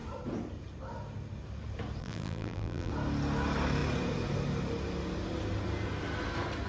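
A motor vehicle's engine passing by, its steady rumble swelling to its loudest about four seconds in and then easing off. There are a few light clicks early on.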